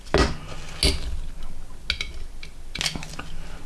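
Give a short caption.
A mobile phone being reassembled by hand, with its back put back on: scattered sharp plastic clicks and taps among light rustling and scraping of small parts.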